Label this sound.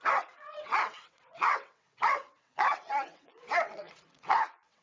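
dog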